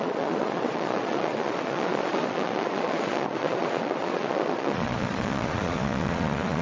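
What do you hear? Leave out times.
Ocean surf breaking and washing in as a steady rush, with wind on the microphone.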